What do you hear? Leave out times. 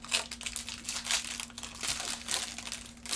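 Foil wrapper of a Bowman baseball card pack being torn open and crinkled by gloved hands.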